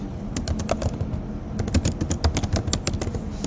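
Computer keyboard typing: a run of quick key clicks starting about half a second in, with a short pause before a denser run in the second half.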